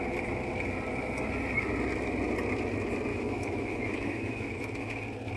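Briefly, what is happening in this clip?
Steady road noise inside a car driving on a wet street in the rain: the engine and tyres on wet pavement, with a steady faint high tone and a few light ticks.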